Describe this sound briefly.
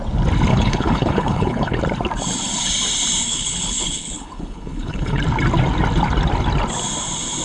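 Scuba diver breathing through a regulator underwater.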